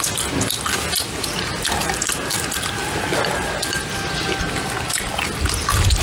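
Close-up chewing and mouth smacking as a mouthful of rice and meat is eaten, with scattered short sharp clicks. A low rumble comes in near the end.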